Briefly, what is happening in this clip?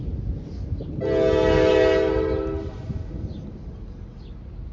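Approaching diesel freight locomotive sounding its multi-chime air horn.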